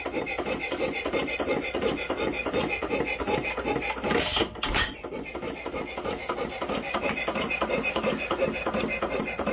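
1905 Domestic side-shaft hit-and-miss engine running, with a fast, steady clatter from its valve gear, governor and side-shaft drive. It fires with one loud bang about halfway through and coasts on its flywheels between firings.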